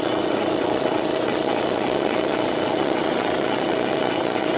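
PowerStar PS-47L 2 HP direct-coupled piston air compressor running, its induction motor and pump head giving a loud, even drone with a steady hum as it pumps up the tank.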